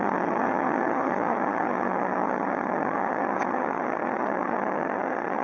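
Steady, loud hiss of steam escaping from a standing DR Class 23.10 steam locomotive, with a low steady hum underneath. A single brief sharp tick comes a little before the midpoint.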